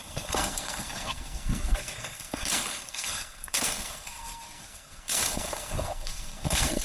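Footsteps and bodies pushing through dense undergrowth: dry leaf litter and twigs crackling and snapping in irregular bursts, over a low rumble.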